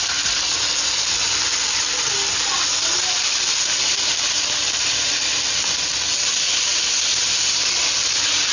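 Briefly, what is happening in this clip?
Thin beef steaks frying in a hot ridged grill pan.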